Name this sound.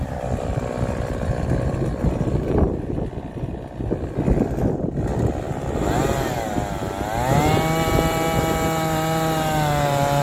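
chainsaw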